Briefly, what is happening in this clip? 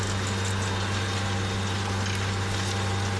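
Tractor diesel engine running steadily under load while pulling a stubble cultivator, heard from inside the cab.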